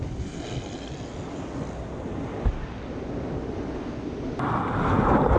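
Surf and whitewater washing around a surfboard, with wind buffeting the microphone. About two-thirds of the way through, a louder rush of water and spray takes over as the board moves through the water.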